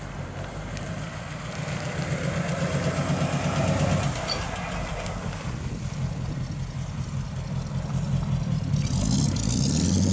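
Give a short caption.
1949 Ford F-1 pickup's 239 cid flathead V8 running as the truck drives past, getting louder as it approaches.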